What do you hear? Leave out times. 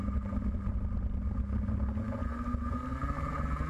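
Racing kart engine heard from the kart's onboard camera, its pitch rising under acceleration out of corners and dropping under braking, again and again over the lap.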